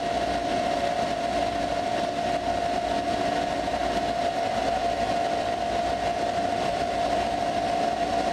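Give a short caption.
Small CNC lathe turning a steel axle under flood coolant: the spindle and cut run with a steady pitched whine over the hiss of spraying coolant, unchanging throughout.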